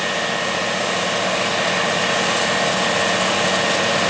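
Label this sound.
combine harvester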